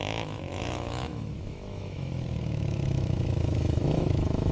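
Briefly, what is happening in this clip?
Quad ATV engines revving while spinning donuts on a dirt and mud track.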